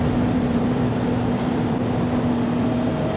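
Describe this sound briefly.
Diesel train's engine running with a steady droning hum.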